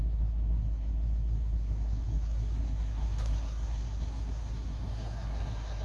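Stock 2002 Chevrolet Corvette C5's 5.7-litre LS1 V8 idling steadily through its factory exhaust, a low, even rumble.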